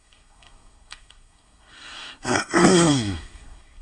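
A man coughs once about two and a half seconds in: a breathy rush, then a loud voiced cough that falls in pitch. A few faint clicks come before it.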